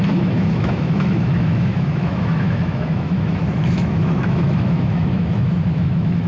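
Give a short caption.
Postojna Cave's open-carriage tourist train running on its track, heard from a seat aboard.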